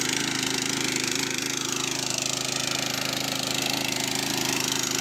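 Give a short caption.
Tiger GT800 mini power tiller's 208 cc single-cylinder four-stroke OHV engine running steadily under load as the tiller plows a furrow through soil.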